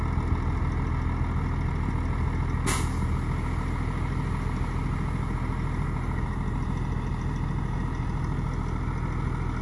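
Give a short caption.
Heavy earthmoving machine's diesel engine running steadily.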